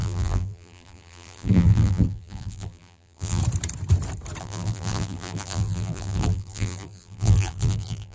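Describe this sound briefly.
Irregular rustling, creaking and low thumps as a wicker basket of eggplants is handled close to the microphone, in uneven bursts with short pauses.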